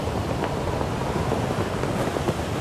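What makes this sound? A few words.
wind and waves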